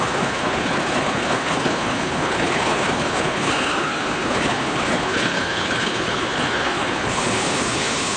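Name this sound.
machinery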